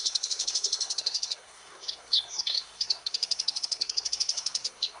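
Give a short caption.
Eurasian tree sparrows chirping without pause.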